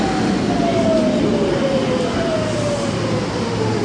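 Electric commuter train slowing into the station: its traction motor whine falls steadily in pitch as it brakes, over the rumble of wheels on rail.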